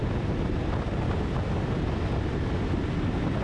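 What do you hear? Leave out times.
Motorcycle running steadily at speed, its engine drone mixed with heavy wind rush on the microphone.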